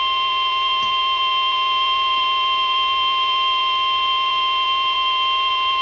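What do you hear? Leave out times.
A Midland weather radio's speaker playing a NOAA Weather Radio emergency alert.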